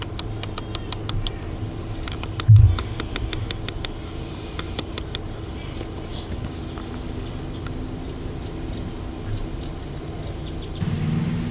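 Small clicks and scratches of a steel file's tang being bent by hand over a wooden block and against a rock, with one dull thump about two and a half seconds in. A low hum comes in near the end.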